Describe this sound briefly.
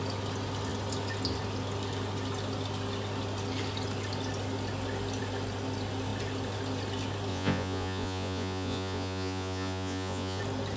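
Aquarium filter running: a steady trickle of water over a low, even hum, with a few faint ticks.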